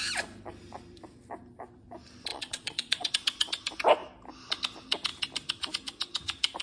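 About-three-week-old pocket bully puppies whining and squeaking near the start, then a fast run of short clicks for a few seconds, with one brief puppy yelp in the middle of it.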